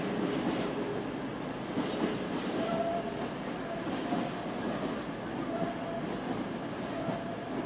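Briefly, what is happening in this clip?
Freight train hauled by a Class 66 diesel locomotive passing through.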